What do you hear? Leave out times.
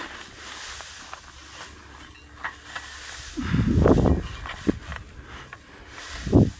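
Dry cut grass rustling and crackling as a pitchfork rakes and lifts it, with several louder low rumbling bursts.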